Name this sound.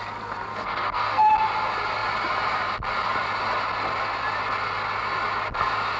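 steam locomotive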